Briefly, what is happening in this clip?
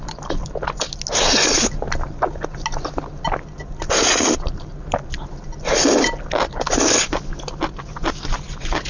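Close-miked eating sounds: noodles slurped in about five loud, noisy bursts, with wet chewing and small clicks in between.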